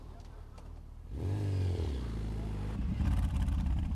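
Motorcycle engine running: about one and a half seconds in, its pitch rises and then settles. Near the end a louder, deeper rumble with an even pulse takes over, fitting the Suzuki M109R's big V-twin.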